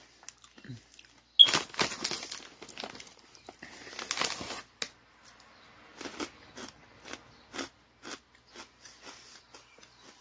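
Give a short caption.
Crunchy puffed vegan crackle snack being bitten and chewed close to the microphone.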